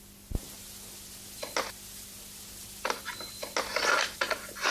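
Plastic clicks and clatter of a cassette being handled and loaded into a Gradiente radio-cassette boombox: a few single sharp clicks, then a busier run of clicks and snaps from about two and a half seconds in as the tape goes in and the cassette door is shut.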